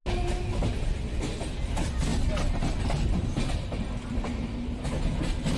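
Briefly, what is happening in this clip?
Moving Indian Railways passenger train heard from an open coach doorway: a steady running rumble with wheels clattering over the rail joints.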